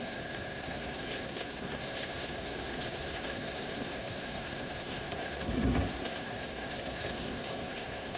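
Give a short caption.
Cod fillets sizzling on a griddle.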